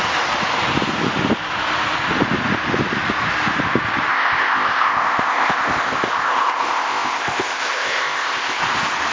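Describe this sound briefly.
Jet engines of an Air Berlin Airbus A320-family airliner running steadily at low power as it turns onto the runway, a level whine and rush.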